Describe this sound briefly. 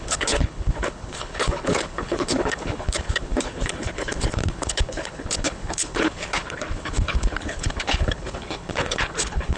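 Irregular metallic clicks, clinks and knocks from an aluminum box being taken apart: screws turned out with a T-handle hex key, and aluminum panels lifted off and set down on the workbench.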